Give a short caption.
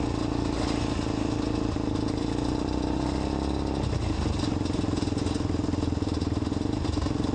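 Several ATV engines idling together at close range, a steady low running sound whose pitch shifts a little now and then.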